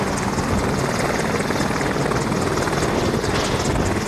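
Boeing AH-64 Apache helicopter flying low past, its four-blade main rotor beating in a rapid, steady chop.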